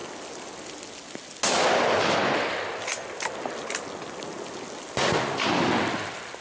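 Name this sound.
rifle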